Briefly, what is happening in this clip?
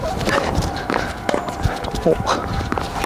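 Tennis ball being served and struck with rackets in a singles rally on a hard court: a series of sharp hits, with quick footsteps between them.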